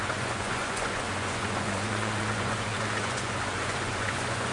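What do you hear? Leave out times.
Steady rain sound, an even hiss of rain falling on a surface.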